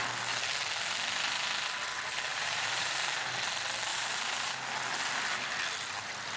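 Loud, steady racket of several demolition derby cars' engines running hard in the arena.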